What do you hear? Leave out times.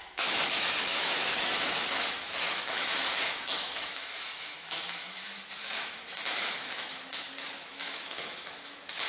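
MIG welding arc running on mild steel with copper-coated 0.75 mm wire from a DC welding machine.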